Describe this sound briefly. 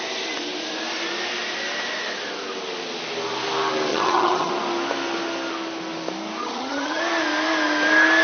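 A motor vehicle engine running.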